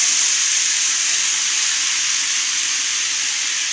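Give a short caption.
N-gauge model electric train (KATO 209 series) running along a curved elevated track.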